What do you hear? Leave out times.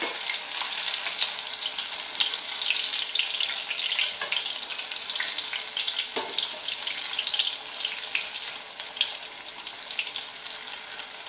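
Batter-coated chapati pieces deep-frying in hot oil in a steel pot, with steady sizzling and crackling and a few clinks of a wire skimmer as the pieces are turned.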